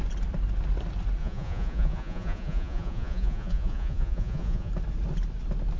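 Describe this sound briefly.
Four-wheel-drive vehicle driving on a rough dirt track, heard from inside the cab: a steady low engine and tyre rumble with a few small knocks.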